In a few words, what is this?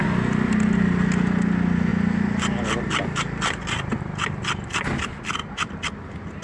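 fish scaling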